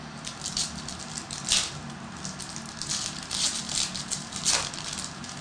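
Foil wrapper of a Topps Chrome trading-card pack crinkling as it is torn open: a soft run of small crackles, with sharper ones about one and a half and four and a half seconds in.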